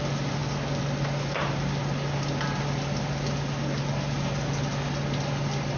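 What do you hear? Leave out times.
Steady hiss of food cooking in a pan or pot on a burner, over a low steady hum.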